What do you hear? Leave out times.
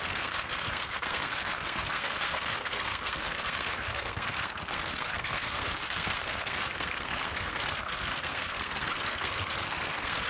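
Wind rushing and crackling over the microphone of a motorcycle cruising at highway speed: a steady, noisy hiss with constant fine crackle and no pauses.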